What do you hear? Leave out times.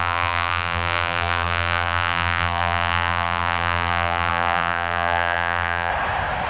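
Airbus A350-900's Rolls-Royce Trent XWB jet engines at takeoff thrust as the airliner accelerates down the runway.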